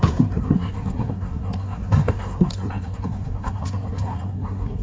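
Dogs panting, with a few short knocks and taps scattered through.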